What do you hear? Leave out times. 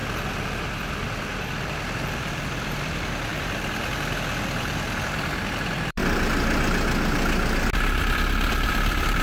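Kia Bongo III truck's diesel engine idling steadily, heard close up at the engine bay.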